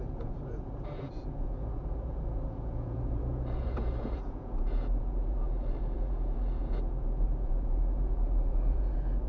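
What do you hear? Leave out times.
Steady low engine and road rumble heard from inside a moving car's cabin, with a voice in the background.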